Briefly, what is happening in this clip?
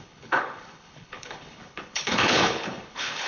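Old wooden panelled door being unlocked and opened: small clicks and rattles of the lock and handle.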